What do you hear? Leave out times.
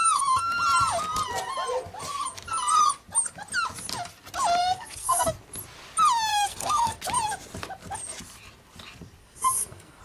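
Young puppies whining and yipping in many short, high-pitched, wavering calls, often overlapping.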